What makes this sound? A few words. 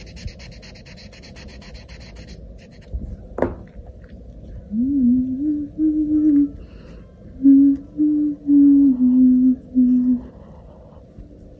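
marker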